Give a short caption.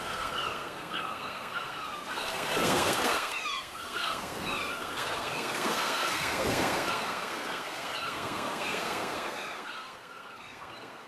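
Ocean surf: a steady wash of waves.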